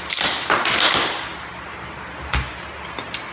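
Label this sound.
airsoft rifle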